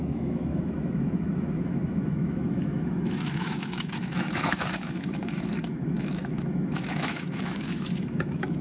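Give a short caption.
Plastic bag rustling and crinkling as it is pulled out of a freezer compartment, over a steady low rumble.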